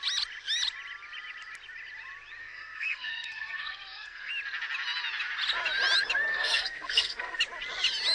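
Northern lapwings and other waders calling over one another in a dense chorus of whistled notes that slide up and down. From about five seconds in, a rushing noise joins for a few seconds.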